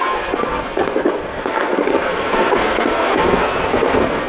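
Fireworks display: many sharp bangs from bursting aerial shells in quick, irregular succession, about three or four a second.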